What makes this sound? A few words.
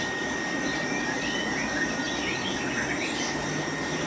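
bird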